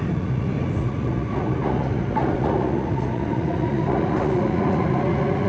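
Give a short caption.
Singapore MRT Circle Line train at a station.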